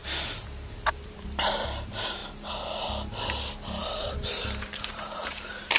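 A man breathing hard in quick gasps, about two a second, his throat tight and choking.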